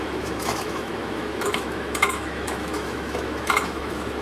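Stainless steel tiffin containers clinking as fried vegetable balls are dropped into them by hand: four or so sharp metallic clinks with a short ring, over a steady low background hum.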